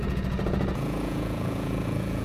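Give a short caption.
Small petrol outboard motor running steadily under way.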